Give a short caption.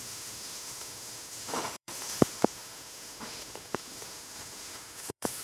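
Chicken on skewers sizzling over a charcoal grill.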